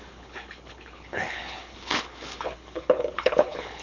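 Dry cat food being scooped and dropped into bowls: a few scattered rustles and clicks, with a cluster of clicks near the end.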